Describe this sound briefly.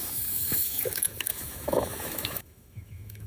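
Spinning reel being handled and cranked.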